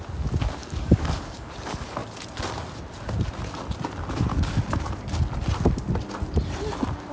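Footsteps on the snow-covered wooden plank deck of a bridge: a run of dull, hollow footfalls as people walk along it.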